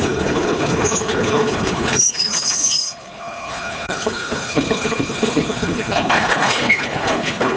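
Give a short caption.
Canadian Pacific 2317, a 1923 Montreal Locomotive Works steam locomotive, working: steam hiss and mechanical noise with several steady whining tones.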